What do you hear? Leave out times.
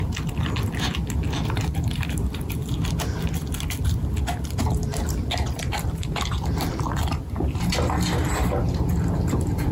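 A beagle licking and chewing up the last of its food.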